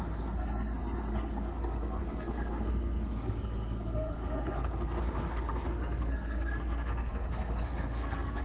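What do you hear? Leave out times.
Heavy diesel earthmoving machinery running steadily under load, a dense continuous engine sound with a strong low rumble.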